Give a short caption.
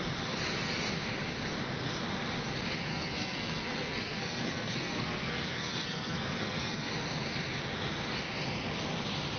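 Steady jet turbine noise from an aircraft on the ramp: an even rushing hiss with a thin, steady high whine and a mid-high tone that slowly wavers in pitch.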